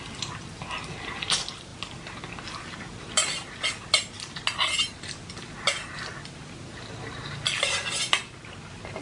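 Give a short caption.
Close-up eating sounds: chopsticks and utensils clinking and scraping against a bowl, with irregular sharp clicks and crunches scattered throughout.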